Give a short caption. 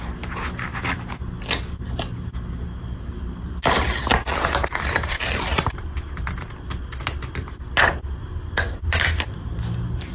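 Close-up paper-craft sounds from journal decorating: paper or tape being torn and cut with scissors.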